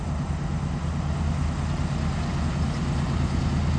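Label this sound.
diesel train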